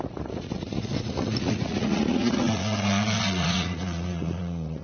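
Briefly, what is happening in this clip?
Off-road rally vehicles' engines revving hard, the pitch climbing and dropping again and again as they shift through gears.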